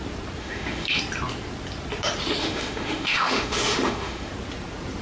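Close-miked wet eating sounds of a tiger prawn soaked in butter sauce: sauce dripping, then the prawn being bitten and sucked. There are a few short, sharp wet sounds about a second apart through the middle.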